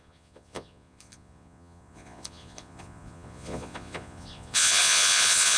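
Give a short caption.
Compressed-air blow gun hissing in two long, steady blasts, blowing dirt out of an empty diesel injector bore.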